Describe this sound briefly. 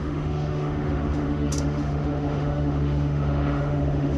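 Steady low machine hum, even in level and pitch throughout.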